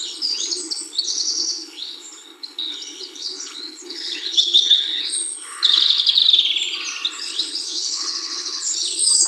Soundscapes > Nature
Various Birds 1
A previous recording but edited using RX 11.
birds, field-recording, ambience, nature